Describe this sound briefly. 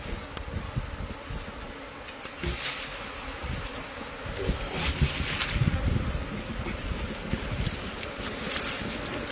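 Honeybees buzzing around their opened nest, a steady hum, over irregular rustling of leaves and grass and sharp clicks and scrapes as the wax comb is cut and handled.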